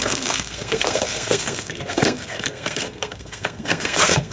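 Clear cellophane shrink-wrap being torn and crinkled off a sealed trading-card box: a dense run of crackling with many sharp snaps.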